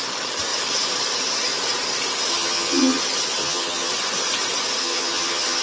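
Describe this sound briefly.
Ground beef and onion frying in a pan, a steady sizzling hiss.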